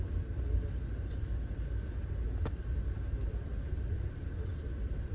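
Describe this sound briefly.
Steady low rumble of a passenger train running at speed, heard from inside the coach, with a few sharp clicks scattered through it.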